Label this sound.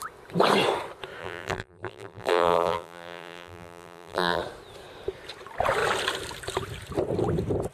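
water splashing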